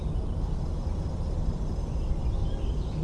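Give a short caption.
Outdoor ambience with a steady low rumble and no gunshot.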